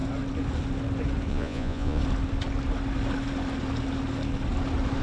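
Boat engine running with a steady low hum, under wind buffeting the microphone and the rush of water past the hull.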